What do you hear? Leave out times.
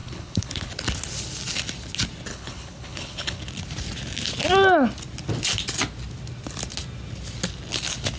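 Plastic and foil packaging of Pokémon card booster packs being torn and crinkled by hand, with scattered sharp crackles and a few short tearing bursts. The packs resist tearing open by hand.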